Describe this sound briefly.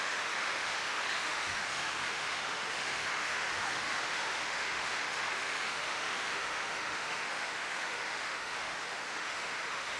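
Concert audience applauding.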